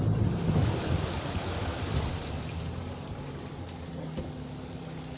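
Water rushing and sloshing around an off-road vehicle fording deep water, fading over the first few seconds, with the engine running steadily low underneath. A short high whine stops about half a second in.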